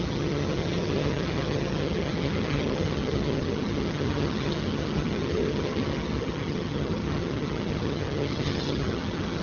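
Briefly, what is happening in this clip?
Wind buffeting the microphone.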